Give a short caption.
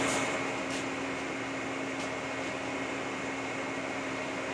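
Portable line boring machine running steadily, its boring bar turning as it cuts an excavator quick-attach pin bore: a constant motor hum with a few steady tones.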